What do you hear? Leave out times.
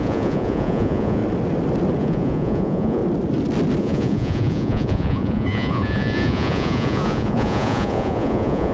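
Loud, steady rush of wind on a head-worn camera microphone in the front row of a Bolliger & Mabillard hyper coaster at speed, with the train rumbling along the steel track. Riders shout and scream briefly several times.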